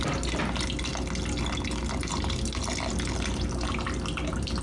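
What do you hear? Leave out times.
Chicken broth pouring from a carton in a thin stream into a pot of diced potatoes and liquid, trickling and splashing unevenly.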